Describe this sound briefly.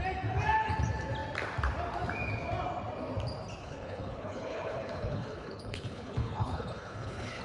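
Indoor volleyball play: the ball being struck and hitting the hardwood court in repeated sharp smacks, mixed with players' shouts and calls, all echoing in a large hall.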